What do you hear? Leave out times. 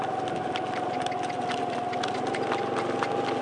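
A small engine running steadily at one pitch, with quick scattered clicks throughout.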